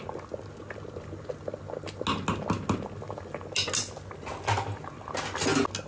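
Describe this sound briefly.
A pot of thick sauce boiling, bubbling steadily, with scattered knocks and scrapes of utensils against the aluminium pot.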